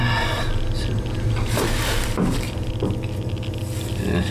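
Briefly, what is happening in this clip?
A man's low grunt falling in pitch.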